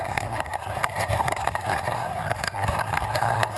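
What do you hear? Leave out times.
Mountain bike ridden over a dry dirt and gravel trail: steady tyre rumble with the bike's rattles and clicks and wind noise on the microphone.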